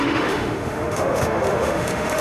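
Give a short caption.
Jet engines of an F-35B Lightning II and an EAV-8B Harrier II flying past in formation.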